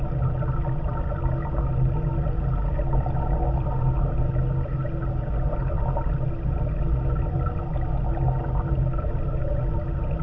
Mizarai, Lithuania, dam railing
Raings of small dam. Geophones contact recording
Alytaus apskritis, Lietuva, 8 September, 19:50